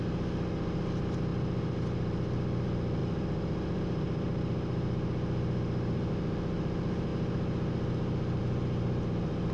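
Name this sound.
machine hum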